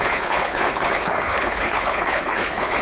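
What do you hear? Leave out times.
Audience applauding.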